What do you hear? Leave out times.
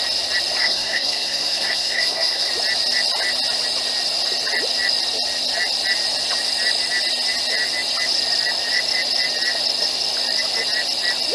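Night insect chorus.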